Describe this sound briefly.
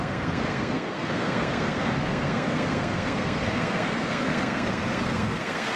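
Long March-2D rocket's first-stage engines at liftoff and during the climb.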